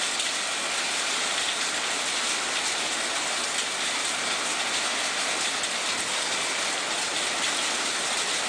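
Heavy rain and hail beating on a corrugated metal building, a steady, dense hiss and patter that does not let up.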